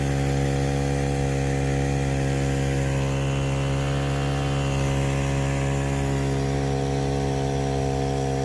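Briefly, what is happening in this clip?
Small petrol engine of a backpack engine spray pump running at a steady speed, driving the pump while the turbo spray gun throws a long jet of water. The engine note holds one unchanging pitch, with a hiss of spray and engine noise over it.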